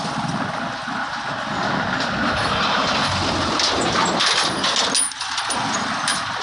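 Road traffic heard from a moving motorcycle: steady engine and road noise, with trucks and other motorcycles passing close by. A few light knocks come about three and a half to four and a half seconds in.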